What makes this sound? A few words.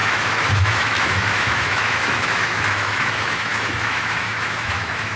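applause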